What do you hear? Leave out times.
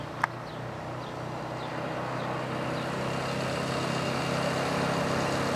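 Utility quad bike (ATV) engine running as the quad rides about.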